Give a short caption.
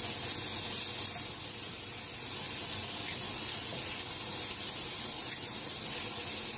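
Diced onion and minced garlic sizzling in a wok as a steady high hiss, stirred with a wooden spoon that scrapes and knocks against the pan now and then.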